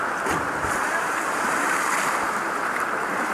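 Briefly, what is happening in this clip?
Fast mountain river rushing over rocks, heard close at water level as a steady roar of whitewater.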